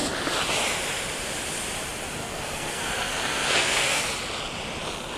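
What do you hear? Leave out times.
Pearl millet pouring from a sack onto a heap of cracked maize.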